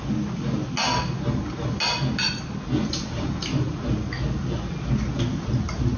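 A metal spoon clinking and tapping in a ceramic bowl during eating: a sharp ringing clink about half a second in, two more about a second later, then a few lighter taps.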